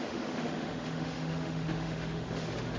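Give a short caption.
Steady mechanical hum of the railroad passenger car's onboard equipment, with a low drone under a noisy whir.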